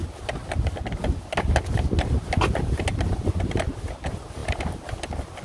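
Walking sounds: footsteps on a pavement with irregular clicks and rattles from carried gear, over a low rumble of wind on the microphone.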